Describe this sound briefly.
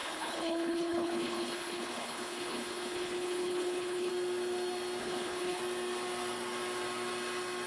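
Table-mounted router starting up.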